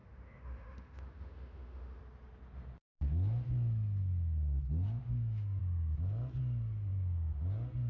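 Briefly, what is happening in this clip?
Subaru engine revving through an aftermarket variable-valve exhaust.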